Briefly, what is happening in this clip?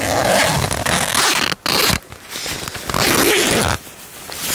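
Tent door zipper being unzipped in several pulls.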